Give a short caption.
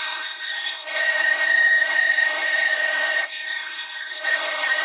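Wood shaper (spindle moulder) cutting a profile into a pine board's edge.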